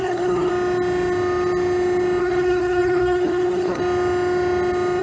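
Piqua Engineering vertical cardboard baler running, giving a steady whine held at one pitch with a row of higher overtones above it, swelling slightly around the middle.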